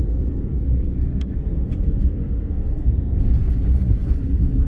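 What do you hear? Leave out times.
Car driving, heard from inside the cabin: a loud, steady low rumble of engine and tyres with a steady hum over it. Scattered clicks and knocks come through.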